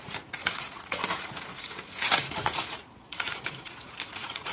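Aluminium foil crinkling as fingers peel it open, in irregular runs of crackles, loudest a little past halfway.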